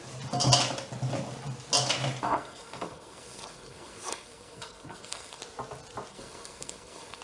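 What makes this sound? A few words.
mushrooms in bowl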